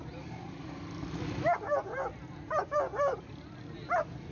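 A dog yipping in short, high-pitched calls: two quick runs of about four, then one more near the end.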